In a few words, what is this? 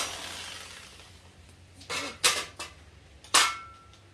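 power saw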